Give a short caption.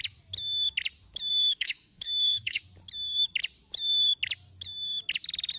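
Caged prenjak singing without pause: a long run of sharp, repeated calls, each sweeping quickly downward.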